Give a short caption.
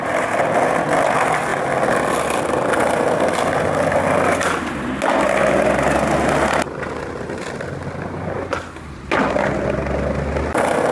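Skateboard wheels rolling over brick paving stones, with the sharp clacks of the board popping and landing several times.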